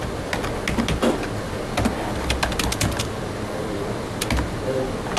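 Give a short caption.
Continuous two-handed typing on a full-size computer keyboard: a dense, unbroken run of key clicks and keystrokes.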